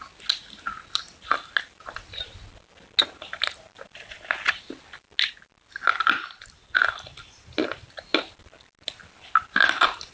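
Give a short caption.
White slate pencils being bitten and chewed.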